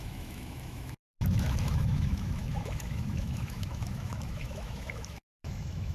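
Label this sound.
stream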